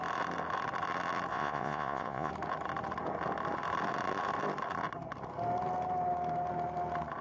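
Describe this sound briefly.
ATV engine running under way, its pitch rising and falling with the throttle.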